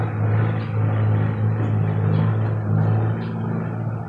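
A woman drinking a glass of thick curd (dahi) in gulps, with swallowing and mouth sounds, over a steady low hum.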